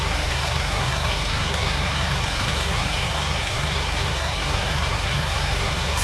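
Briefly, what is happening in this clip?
Honda GX690 V-twin petrol engine on a pressure washer, key-started.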